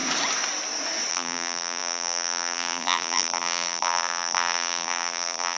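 Insects chirring in a steady, high-pitched drone, with a few faint brief sounds about halfway through.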